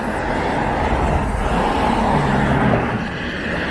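A car driving past on the street, its engine and tyre noise swelling to a peak about two to three seconds in and then easing off.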